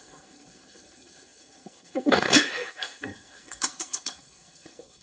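Lip-smacking kisses on a baby: clusters of quick wet smacks near the start and again about three and a half seconds in, with one louder, longer sound about two seconds in.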